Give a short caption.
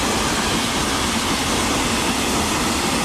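Long freight train of hopper wagons rolling past. Its wheels on the rails make a steady, continuous noise with a faint high ringing tone over it.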